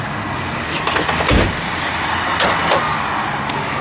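A car door slammed shut: one heavy thump about one and a half seconds in, followed by two light clicks, over a low steady hum.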